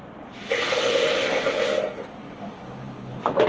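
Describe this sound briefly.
Plastic blender jug knocked against a plastic strainer as blended coconut pulp is tipped into it.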